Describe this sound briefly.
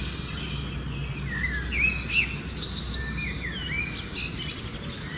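Many small birds chirping and twittering, a dense run of quick overlapping calls with louder bursts of chatter now and then.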